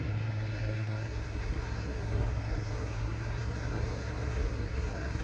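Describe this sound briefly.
Motorcycle engine running steadily under way, heard close up from on the bike, with constant rough noise from riding over a stony dirt trail.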